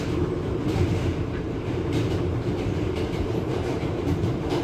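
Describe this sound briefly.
Interior of a New York City Subway R160 car running through the tunnel: a steady low rumble and motor hum.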